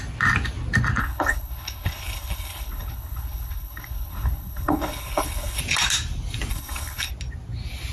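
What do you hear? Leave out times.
Irregular metallic clicks and clinks as a motorcycle cam support plate assembly is handled, taken from a bench vise and set down on a workbench, with a few sharper knocks scattered through.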